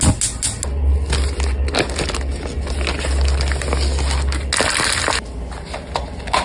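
Crinkling and rustling of a paper towel and a plastic smoked-salmon pouch being handled: scattered short crackles and clicks, with a longer burst of crinkling a little past halfway.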